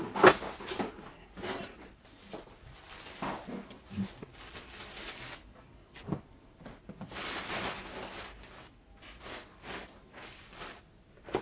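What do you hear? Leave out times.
Art supplies being handled and set down on a sheet-covered table: irregular knocks, light thuds and rustling.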